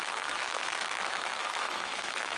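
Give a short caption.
Steady rain pattering, a dense crackle of fine drops without a break.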